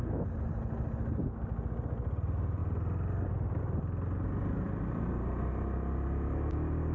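KTM motorcycle engine running steadily under throttle as the bike pulls away and speeds up from about 20 to nearly 40 km/h, heard from the rider's seat with road noise.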